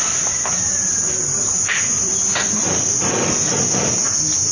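A steady, high-pitched chorus of insects singing without a break, with a few soft knocks and a short rustle about two and a half to three and a half seconds in.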